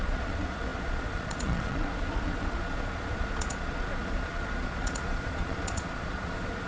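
Computer mouse clicks: four quick double clicks spread over the few seconds, over a steady faint electrical whine and hiss.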